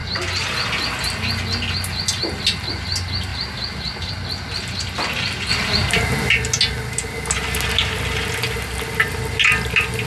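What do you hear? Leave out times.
Batter-coated carrot slices deep-frying in a wok of hot oil: a steady sizzle.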